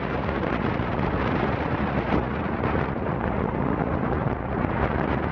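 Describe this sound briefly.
Rushing airflow from a hang glider in flight buffeting a wing-mounted camera's microphone: a steady, loud wind noise whose level flickers unevenly throughout.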